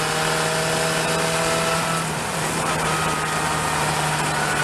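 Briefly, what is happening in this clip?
Open-wheel race car's engine heard onboard at race pace.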